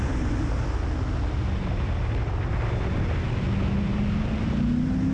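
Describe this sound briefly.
Car at track speed, heard through strong wind rush over an exposed hood-mounted microphone. The engine note shows faintly beneath the wind, rising under acceleration a few times.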